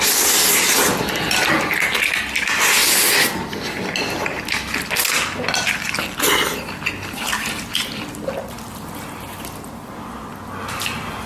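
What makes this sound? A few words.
eating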